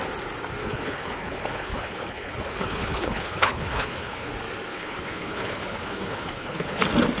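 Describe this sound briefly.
Jeep Gladiator crawling over boulders: the engine runs at low speed under steady wind noise on the microphone.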